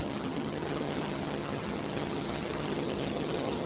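Steady wash of ocean surf: a continuous, even rushing noise with no distinct breaks.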